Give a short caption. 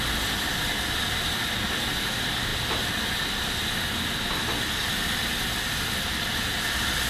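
Steam roaring from the safety valves of LMS Black Five 4-6-0 steam locomotive 44871 as it stands blowing off.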